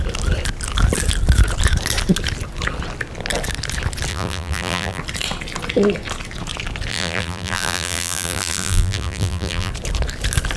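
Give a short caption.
Italian greyhounds crunching and chewing popcorn right at a microphone, in irregular bursts of sharp crunches.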